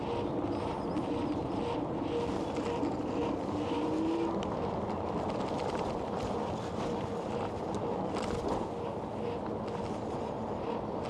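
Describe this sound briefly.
Electric bike riding along a paved path: a faint steady motor whine over tyre and road noise.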